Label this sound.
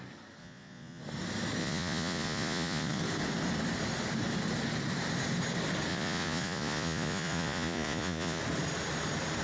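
gunfire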